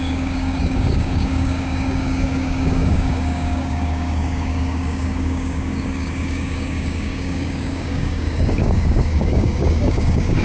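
JCB excavator's diesel engine running steadily, a continuous low hum. From about eight and a half seconds in, louder irregular low rumbling rides over it.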